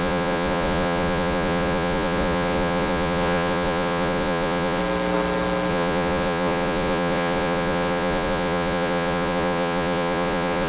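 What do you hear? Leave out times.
Steady electrical hum: several constant tones held without change over a faint hiss.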